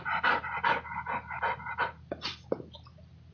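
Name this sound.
dog panting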